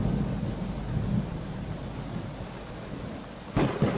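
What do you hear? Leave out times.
Thunderstorm.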